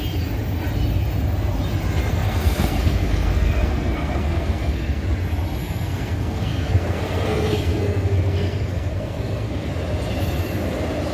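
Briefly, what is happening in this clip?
Double-stack intermodal freight train's well cars rolling past close by: a steady heavy rumble of steel wheels on rail.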